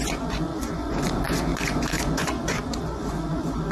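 A deck of tarot cards being shuffled by hand to draw a card: quick, irregular soft clicks and flicks of the cards over the first three seconds, quieter near the end.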